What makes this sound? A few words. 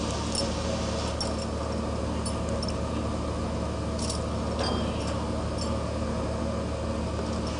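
ship engine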